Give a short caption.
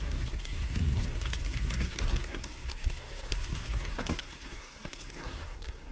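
Mountain bike riding fast down a dirt singletrack: wind rumbling on the camera microphone and tyres rolling over dirt, with sharp clicks and rattles from the bike over bumps.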